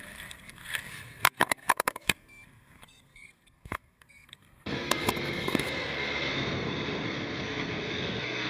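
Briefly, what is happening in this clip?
Quad bike (ATV) engines running, a continuous engine drone that shifts up and down in pitch with the throttle, mixed with heavy rumble and noise on the camera microphone.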